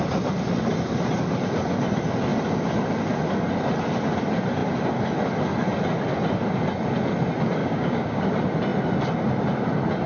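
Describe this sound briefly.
A steam locomotive hauling a train of goods vans past at close range.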